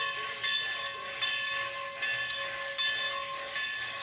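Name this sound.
locomotive bell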